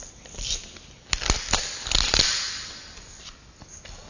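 A paper tissue being torn and crumpled in the hand: a run of sharp crackling snaps, the loudest near the middle, then a crinkle that fades away.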